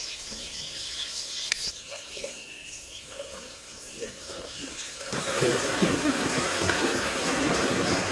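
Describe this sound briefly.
Birds chirping and calling.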